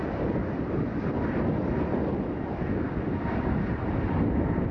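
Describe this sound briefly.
Airbus A321neo jet engines running as the airliner rolls along the runway: a steady rush of engine noise with a faint, even whine. Wind buffets the microphone.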